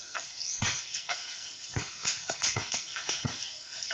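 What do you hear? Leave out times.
Basketball hitting the backboard and bouncing on hard dirt ground: a string of sharp knocks.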